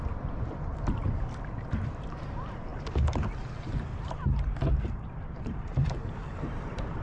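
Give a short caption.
Kayak on the sea: water splashing and knocking against the hull now and then, irregularly, over a steady low rush of wind and water.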